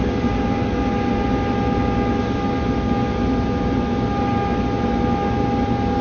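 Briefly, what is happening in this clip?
Omax 60120 CNC waterjet running: a steady mechanical hum with several held tones under a hiss.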